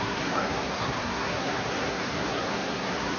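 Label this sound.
river rapids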